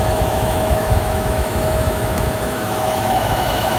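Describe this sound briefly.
Hart Pro bagless upright vacuum running on carpet: a steady motor and airflow noise with a low hum.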